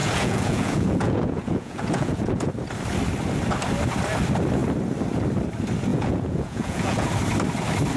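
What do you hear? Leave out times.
Horse-powered inclined treadmill driving a small grain separator: a steady mechanical rumble with a low hum and a run of small knocks, with wind on the microphone and people talking.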